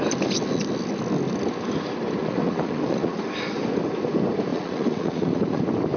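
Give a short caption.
Steady low rumble of a fishing boat's engine at sea, with wind buffeting the microphone.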